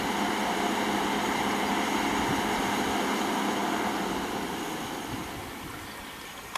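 Nissan Diesel concrete mixer truck's diesel engine running steadily, then dropping away to a much quieter level from about four and a half seconds in. A single sharp click sounds near the end.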